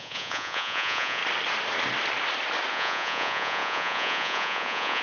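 Audience applauding, the clapping swelling in within the first second and then holding steady.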